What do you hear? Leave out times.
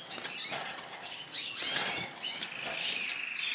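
Small cage birds fluttering and flapping their wings in a wire cage.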